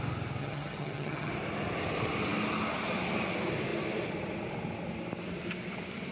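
Steady outdoor background noise, a hiss with a faint low hum, that swells for a couple of seconds about one and a half seconds in, with one faint click near the end.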